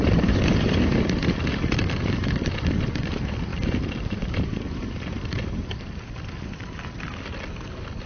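Wind rushing over the microphone of a handlebar-mounted camera, with tyre rumble from a Bridgestone TB1e electric-assist bicycle rolling along a paved path. Occasional light clicks and rattles come through. The rushing grows quieter through the second half.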